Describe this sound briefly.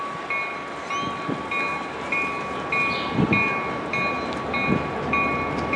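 Railroad crossing bell ringing in a steady, regular rhythm while a train approaches.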